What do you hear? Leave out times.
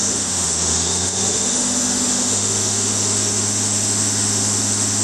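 Caterpillar 3406B inline-six diesel power unit running just after start-up.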